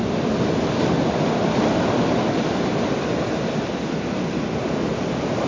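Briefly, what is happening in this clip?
Atlantic surf breaking against rocky ledges and washing back through the rocks, rising and falling.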